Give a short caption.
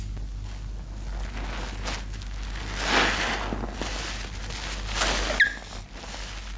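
Wet squelching and sloshing of soapy sponges squeezed by rubber-gloved hands in a basin of foamy water, coming in several swells.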